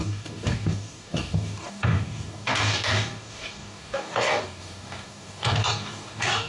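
Irregular metallic clanks and knocks of tyre levers and wheel being worked as a tyre is fitted onto a motorcycle wheel rim, about nine sharp strikes spaced unevenly over a steady low hum.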